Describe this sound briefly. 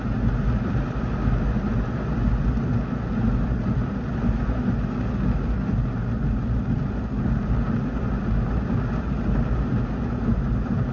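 Heavy rain falling on a car's roof and windshield, heard from inside the cabin as a steady, dense noise with a strong low rumble.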